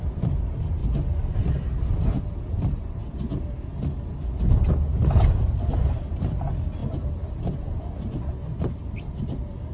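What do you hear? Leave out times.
Car driving slowly on a snow-covered road, heard from inside the cabin: a steady low rumble of engine and tyres.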